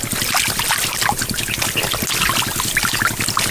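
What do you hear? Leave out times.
Shallow muddy water in a rice-field pool splashing and trickling in many small, irregular spurts.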